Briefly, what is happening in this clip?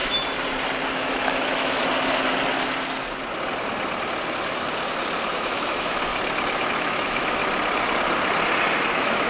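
Classic emergency vehicles' engines running as they drive past at low speed.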